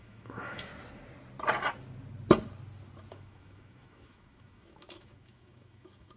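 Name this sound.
lock pick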